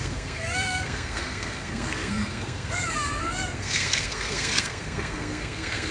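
Infant macaque crying: two short, high-pitched, wavering squeals, the first just under a second in and a longer one about three seconds in, with a brief rustling hiss a little after.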